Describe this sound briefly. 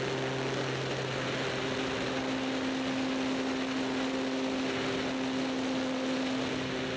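Electric motor and propeller of an Apprentice S 15e model airplane, heard from right on its wing.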